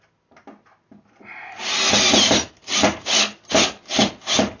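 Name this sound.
drill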